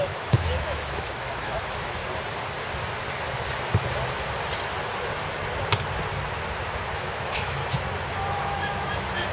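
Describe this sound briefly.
Scattered sharp thuds, about ten over the span, of a football being struck and caught during goalkeeper drills on artificial turf, over a steady background hiss.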